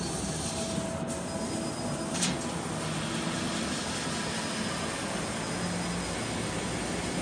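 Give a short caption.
XQL-3015 500 W fiber laser cutting machine cutting 0.8 mm stainless steel sheet: a steady hiss from the cutting head.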